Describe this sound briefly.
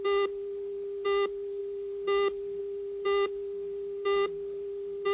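Broadcast videotape countdown leader.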